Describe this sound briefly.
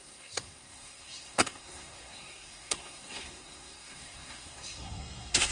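Taro stalks being chopped with a blade: about five sharp snaps at uneven intervals.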